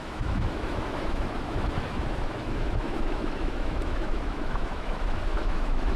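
Steady rush of water running into the start of a water slide, with wind buffeting the microphone in uneven low rumbles.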